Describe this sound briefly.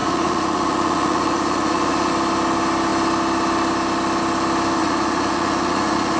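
ABAC 3 HP belt-driven piston air compressor running steadily, at a level of about 74 dB(A): a loud, even mechanical hum with a fine rapid pulsing.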